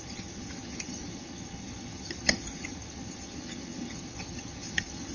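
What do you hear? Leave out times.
Handling noise from fitting a security alarm control panel onto its plastic wall back plate: scattered sharp plastic clicks and a few short scrapes.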